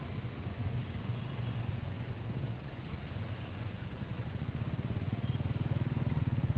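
Street traffic noise, with a motorcycle engine growing louder from about halfway through as the bike passes close by.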